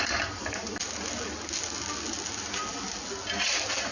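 Semolina harcha dough sizzling softly on a hot griddle pan inside a metal ring mold, with a short scrape about three and a half seconds in as a spatula slides under the metal ring against the pan.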